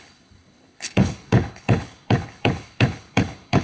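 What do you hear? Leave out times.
Hammer blows on wood: a quick run of five strikes.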